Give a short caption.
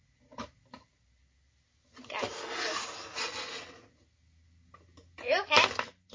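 Plastic Lego pieces and minifigures clicking and tapping against a table.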